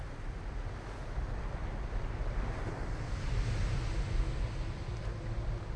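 Sea surf and wind: waves washing in over a steady low wind rumble, the surf swelling about two and a half seconds in.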